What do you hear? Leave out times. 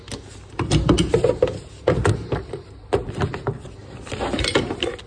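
Irregular knocks, clanks and scrapes of a go-kart tyre and rim being handled and clamped on a manual tyre changer, with metal tools and clamp arms clattering and rubber rubbing on metal.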